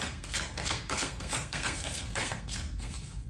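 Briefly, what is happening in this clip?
An Intuitive Heart Tarot deck being shuffled by hand, overhand: quick runs of soft card clicks, broken by a few short pauses.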